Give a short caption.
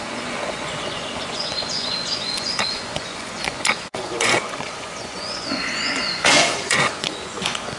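Arrows shot from a Korean traditional bow.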